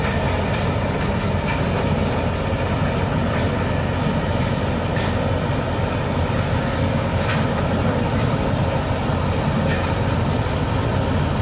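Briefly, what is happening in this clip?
Kobelco SK200 hydraulic excavator running at work, its diesel engine a steady drone.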